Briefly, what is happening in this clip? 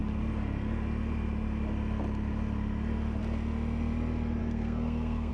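ATV engine running steadily while riding along a trail.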